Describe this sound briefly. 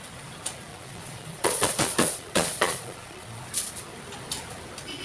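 Sharp knocks and clatter from work at a roast-chicken stall counter.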